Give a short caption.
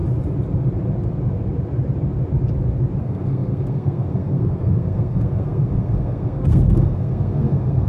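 Steady engine and tyre drone of a car driving at road speed, heard from inside the cabin.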